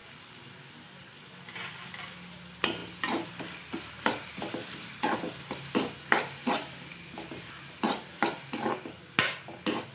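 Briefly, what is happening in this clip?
Chopped onions sizzling in hot oil in a metal kadai, the hiss easing slowly.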